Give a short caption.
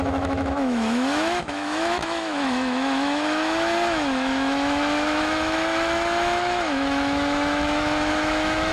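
Porsche 991 Turbo S's twin-turbo flat-six held at steady high revs on launch control.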